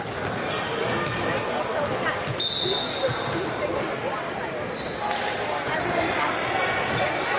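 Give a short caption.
Basketball bounced on a hardwood gym floor during a free throw, over the talk of spectators echoing in a large gym, with short high sneaker squeaks throughout.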